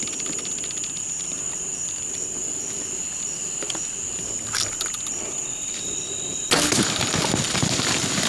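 Steady insect chorus at dusk; about six and a half seconds in, the sharp smack of a bow shot hitting a white-tailed buck, followed at once by the buck crashing off through the brush and leaves for about two seconds.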